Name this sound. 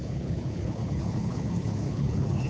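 traffic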